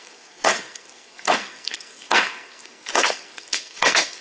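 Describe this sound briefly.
Heavy TOPS Tom Brown Tracker knife chopping into a small dead, dry, hard standing tree.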